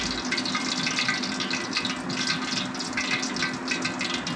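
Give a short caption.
Hot cooking oil sizzling and crackling in a wok, with oil dripping from a whole fried pompano held just above it; the fish is done.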